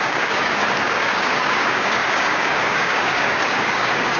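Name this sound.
applause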